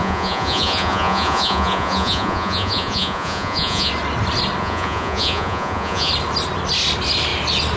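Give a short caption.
House sparrows chirping.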